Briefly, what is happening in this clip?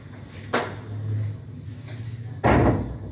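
Knocks and thumps of luggage being set down and handled.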